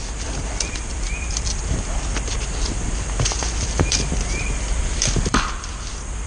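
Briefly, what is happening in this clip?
A splitting axe chopping into a big, knotty firewood round.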